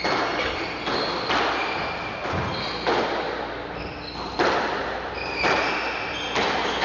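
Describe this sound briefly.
Squash rally.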